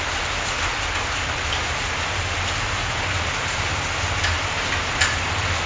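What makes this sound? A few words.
rain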